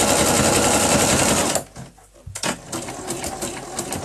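Bernette domestic sewing machine running fast, stitching a seam in a rapid even rhythm, then stopping abruptly just under two seconds in, leaving softer scattered clicks.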